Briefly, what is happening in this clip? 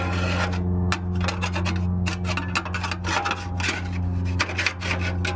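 Metal shims being worked by hand into the gap between a bumper wing and the truck body.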